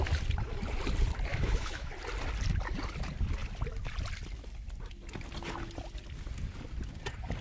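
Wind rumbling on the microphone, with irregular splashing and sloshing of shallow water around an inflatable dinghy as it is waded and pushed off from shore.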